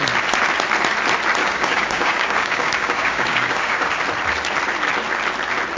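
Audience applauding, a dense patter of many hands clapping, beginning to die away at the very end.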